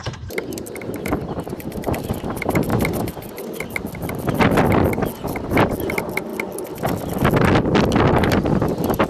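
A 3/8-inch ratchet on an extension with a 5/8-inch spark plug socket unscrews a spark plug. From about half a second in there are runs of rapid ratchet clicks as the handle is swung back and forth.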